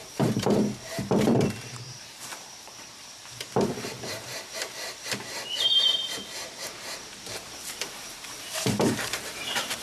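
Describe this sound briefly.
Steel wool rubbing and scrubbing stripper-softened paint off a turned wooden table leg, in irregular strokes with a few louder scrapes.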